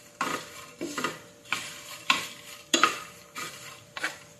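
Two wooden spatulas stirring and tossing crisp dried baby shrimp in a hot nonstick frying pan, with short dry scraping strokes about twice a second. The shrimp are being dry-roasted with no oil, kept moving so they do not burn.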